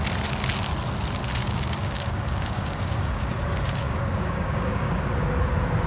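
Dry leaf litter crackling and rustling as a hand picks a small morel mushroom from the forest floor, over a steady low rumble. The crackles fall off after about two seconds.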